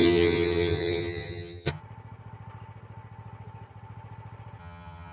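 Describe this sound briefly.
Small 18 hp Duromax gasoline engine in a repowered Farmall H tractor, running steadily as the tractor mows with a bush hog in tow.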